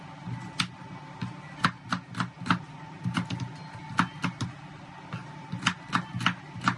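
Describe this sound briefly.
Cleaver chopping a red onion on a wooden cutting board.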